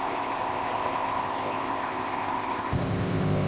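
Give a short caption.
John Deere 6510 tractor's six-cylinder diesel engine running steadily.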